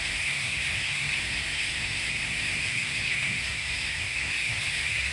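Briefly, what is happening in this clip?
TIG welding arc burning steadily on carbon steel pipe during the cap pass: an even, unbroken hiss with a low hum underneath.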